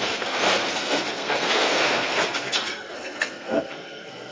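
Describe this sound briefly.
Handling noise from an electric motor and transmission hanging on the chains of a shop crane as it is lowered.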